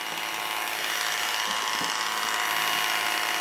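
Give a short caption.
Corded electric dog-grooming clippers running steadily, a constant motor hum, as they trim a poodle's curly coat around the feet.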